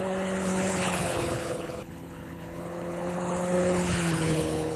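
Sport bike engine running at steady high revs with wind rush over the microphone. The note swells twice, with an abrupt break about two seconds in, and eases slightly lower near the end.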